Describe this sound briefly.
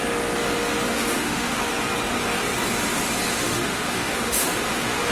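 Steady loud running of a ceramic tile factory's roller conveyor line carrying unfired tiles, with a few short clicks now and then.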